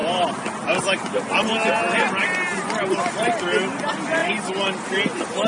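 Distant shouts and calls from several players and spectators at a soccer match, overlapping, with no clear words.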